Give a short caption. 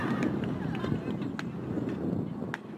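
Outdoor ambience with a murmur of distant voices and wind on the microphone.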